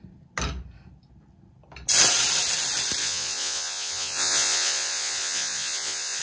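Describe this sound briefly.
A few soft knocks.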